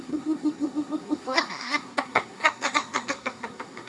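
A pug breathing hard in quick, even pulses, about six or seven a second, which turn sharper and higher-pitched about one and a half seconds in.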